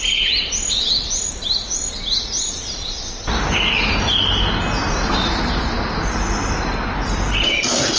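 Small birds chirping, a quick run of short rising notes, several a second, over a steady outdoor hum. About seven and a half seconds in, a plastic scoop digs into dry cat kibble, the pellets rattling and crunching.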